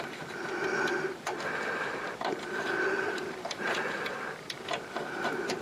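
Heavy breathing, in swells about once a second, from someone with a head cold, with a few sharp small clicks as tiny plastic front-panel connector plugs are handled and pressed onto motherboard header pins.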